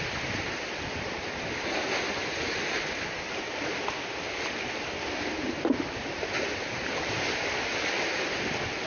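Rough sea washing against the rocks below, a steady rush with wind buffeting the microphone. A single short knock about five and a half seconds in.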